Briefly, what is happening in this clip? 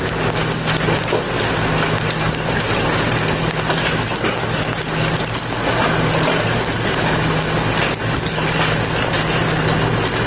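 Large hail falling with rain: a dense steady hiss crowded with sharp clicks and knocks of individual hailstones striking. A steady low hum runs underneath.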